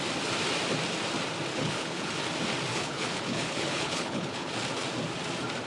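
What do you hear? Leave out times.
Heavy rain pelting a car's roof and windshield, heard from inside the cabin as a dense, steady patter.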